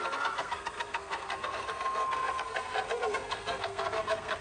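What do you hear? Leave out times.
Portable electric concrete slab cutter's motor and diamond blade spinning down clear of the stone, a whine falling steadily in pitch with a fast, even ticking underneath.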